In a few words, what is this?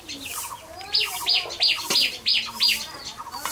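bird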